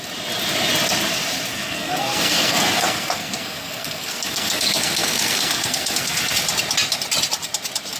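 Busy street-food stall din: background voices and a traffic-like hum. Light clicks and a single knock near the end come from a metal spatula working on the flat steel griddle where eggs are frying.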